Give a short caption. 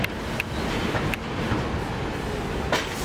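R46 subway train pulling into an elevated station: a steady rumble of wheels on the rails with sharp clacks over rail joints.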